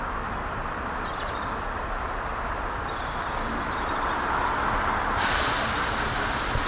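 Steady distant rumble of a diesel freight locomotive approaching along the line, mixed with a low hiss. About five and a half seconds in, a brighter hiss comes in suddenly and stays.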